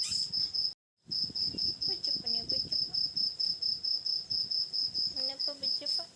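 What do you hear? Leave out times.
Insect chirping.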